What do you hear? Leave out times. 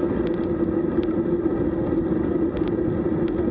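Steady wind and road noise from a camera mounted on a road bike riding at about 23 km/h on asphalt, with a constant hum throughout.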